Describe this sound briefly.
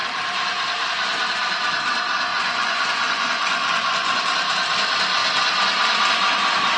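HO scale model freight train rolling past behind a Bachmann Spectrum 2-6-0 locomotive.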